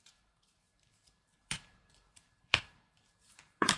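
Tarot cards being handled and dealt from the deck: three sharp card snaps about a second apart, with a few lighter paper ticks between.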